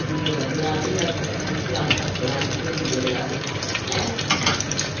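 Shami kebabs, coated in beaten egg, sizzling in shallow oil on a flat pan: a steady hiss.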